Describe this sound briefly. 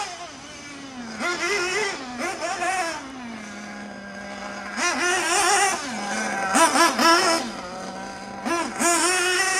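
Nitro engine of a 1/8-scale Losi off-road RC buggy (Novarossi Beat5) revving hard and dropping back to idle, over and over.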